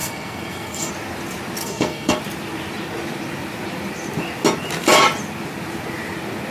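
A few light knocks and clinks of household objects, with one louder clatter about five seconds in.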